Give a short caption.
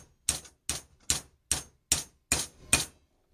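Hammer blows on a black steel pipe nipple, driving a new front bearing down onto a spa pump motor's armature shaft by its inner race.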